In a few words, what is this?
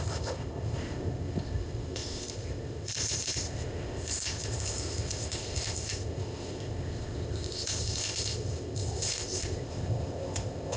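knife chopping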